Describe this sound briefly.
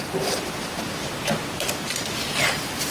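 Pages of a large hardcover photo book being turned by hand: soft paper swishes and light taps and clicks as leaves are flipped and smoothed flat, several times over.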